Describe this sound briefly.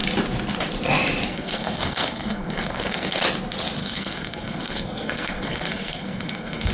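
Packaging crinkling and rustling as items are handled and taken out of a box, with irregular crackles and a few sharper clicks.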